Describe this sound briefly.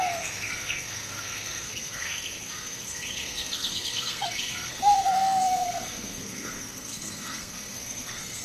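Forest ambience: many birds chirping and calling over a steady high-pitched whine.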